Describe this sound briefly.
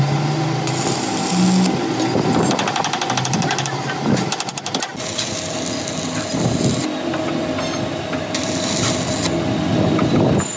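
Electric arc welding on a steel CV-joint shaft.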